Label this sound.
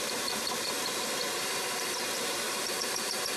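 drill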